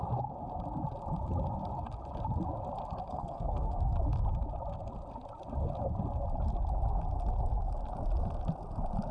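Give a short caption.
Muffled, steady rush of water recorded underwater through a waterproof camera housing, with a low rumble that swells and fades.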